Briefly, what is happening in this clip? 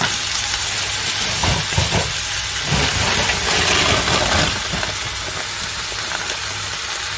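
Diced onion frying in hot oil in a nonstick frying pan.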